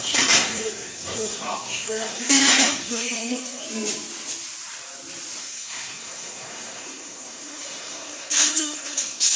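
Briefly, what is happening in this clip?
Metal cutlery clinking and scraping against metal dishes.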